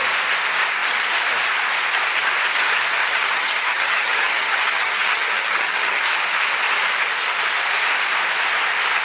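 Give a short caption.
Theatre audience applauding, many hands clapping at once.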